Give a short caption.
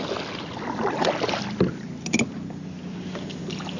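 Kayak paddle strokes.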